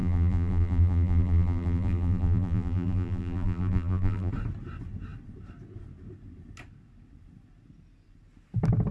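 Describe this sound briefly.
Miele Softronic W3523 washing machine, overloaded with a winter blanket, running its drum: a steady low hum.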